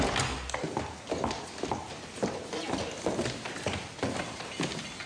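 Footsteps of hard-soled shoes on a wooden floor, an even walking pace of about two steps a second.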